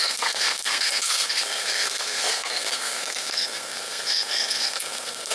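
Irregular light clicks, scrapes and rustling as the router is raised under a router table, lifting a flush-trim bit with a top bearing up through the table insert. No motor is running.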